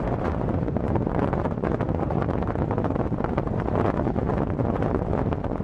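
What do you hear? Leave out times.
Motorcycle riding at highway speed: steady wind rushing over the microphone, over the hum of the engine and tyres on the road.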